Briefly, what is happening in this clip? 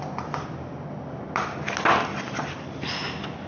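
Pages of a paperback picture book being flipped and riffled by hand, papery rustles coming in several bursts.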